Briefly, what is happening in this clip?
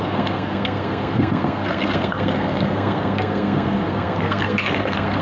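Water sloshing and splashing as a hand swishes chopped ridge gourd and tomato pieces around in a pot of water to wash them.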